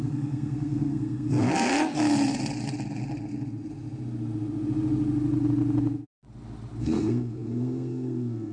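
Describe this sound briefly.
Supercharged 4.6-litre V8 of a 2003 Mustang SVT Cobra.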